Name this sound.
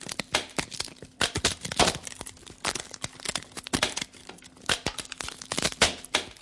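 crackling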